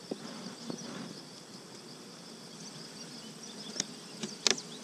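Honey bees buzzing around the hive, with a few sharp cracks and clicks from a metal hive tool prying the inner cover loose, the loudest about four and a half seconds in.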